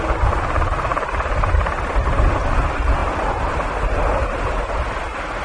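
Steady jet roar from a Grumman EA-6B Prowler, with wind buffeting the microphone as a low rumble underneath.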